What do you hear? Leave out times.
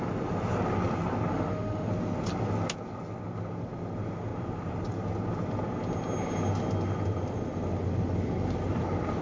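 Car running along a snowy road, heard from inside the cabin: steady engine and tyre noise.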